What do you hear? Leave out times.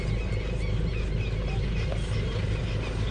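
A truck's engine rumbling at low speed, growing steadily louder as it approaches, with scattered clicks and a few faint bird chirps over it.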